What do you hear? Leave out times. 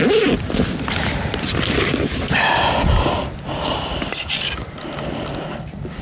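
Rustling, scraping and a few knocks of fishing gear being handled: a backpack, a rod and a knife moved about on rocky ground.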